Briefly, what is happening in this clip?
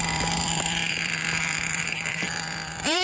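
Small nitro RC truggy engine running at a steady pitch.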